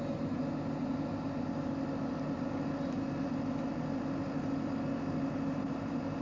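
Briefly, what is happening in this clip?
JCB 3DX Super backhoe loader's diesel engine running steadily while the backhoe arm works.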